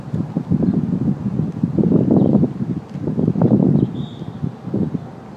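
Gusts of wind buffeting the microphone, strongest in the middle and dying down near the end.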